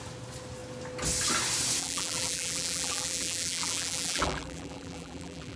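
Kitchen sink faucet turned on about a second in, water running into the sink with a steady hiss for about three seconds, then shut off.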